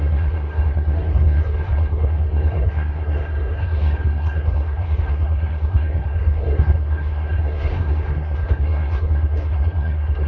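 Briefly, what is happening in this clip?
Container wagons of a TasRail freight train rolling past: a steady low rumble with scattered clicks and knocks from the wheels, and a faint steady high tone over it.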